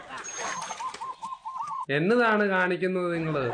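A bird calls in a quick run of short, repeated notes, then a man's voice holds one long, drawn-out call for about a second and a half, louder than the bird.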